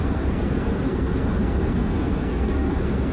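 Steady low rumble inside a transit vehicle's passenger cabin, with no changes or sudden sounds.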